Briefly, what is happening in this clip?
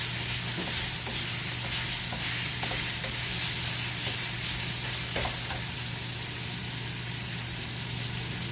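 Sliced pork sizzling steadily as it fries in a nonstick frying pan, with scattered light ticks and scrapes as the pieces are turned. A steady low hum runs underneath.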